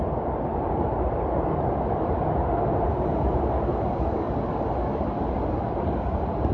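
Steady rumbling din of a large railway station hall, with no single event standing out.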